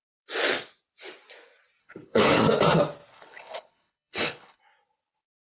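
A person coughing and clearing the throat in a few short bursts, the loudest a double cough about two and a half seconds in, another near four and a half seconds.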